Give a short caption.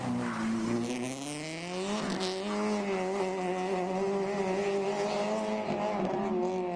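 Fiat Cinquecento Sporting rally car's 1.2 16-valve four-cylinder engine revved hard on a stage, its pitch climbing and dropping as the driver lifts and shifts through the corners.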